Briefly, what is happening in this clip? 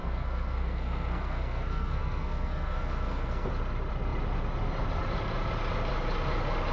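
1994 Mack CL613 truck tractor's diesel engine idling steadily.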